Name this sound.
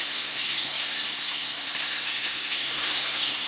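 waterfall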